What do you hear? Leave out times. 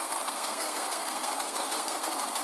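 Kartar TAF 360 rice combine harvester running steadily while its unloading auger pours threshed paddy out of the spout: a continuous mechanical noise from the engine and auger.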